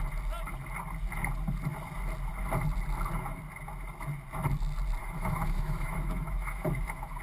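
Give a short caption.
Water rushing and splashing past the hull and outrigger float of a racing outrigger canoe under way, with paddles digging in. Wind buffets the microphone with a steady low rumble.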